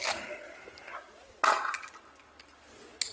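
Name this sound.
firework fuse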